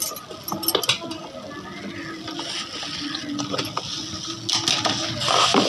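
Hard plastic toy animals clicking and knocking against each other while being handled in soapy water, with the wet squish of foam being worked by hand. The two loudest knocks come close together about three-quarters of the way through.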